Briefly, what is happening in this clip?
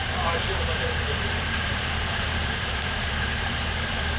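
River cruise ship engines running at idle: a steady low hum under an even machinery noise, with scattered voices.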